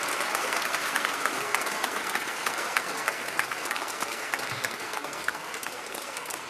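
Audience applauding, a dense patter of many hands clapping that gradually fades.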